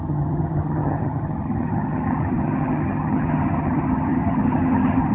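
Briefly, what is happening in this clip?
Renfe Class 112 AVE high-speed train passing across a viaduct, heard as a steady rushing rumble that slowly grows louder as it comes nearer.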